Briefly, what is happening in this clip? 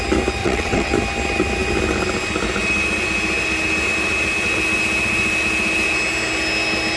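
Electric mixer running steadily, its wire whisk beating black sesame whipped cream with a fast, dense churning beat over a motor hum.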